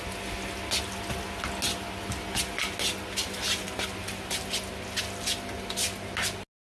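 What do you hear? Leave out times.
A metal utensil stirring and mashing canned tuna in a plastic bowl.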